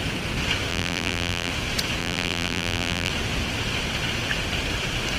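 Steady rain falling on puddles and wet ground close to the camera, with a few sharp ticks of single drops, the clearest about one and a half seconds in.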